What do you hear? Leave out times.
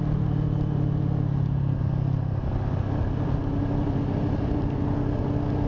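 Kawasaki ER-6n parallel-twin engine running under way at road speed. Its note climbs slowly and falls back several times, as with upshifts while accelerating.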